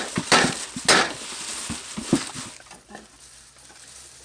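Crisp rustling and crackling of lemongrass stalks and leaves being pressed down into a large aluminium pot: three loud bursts in the first second or so, then fainter, quieter handling.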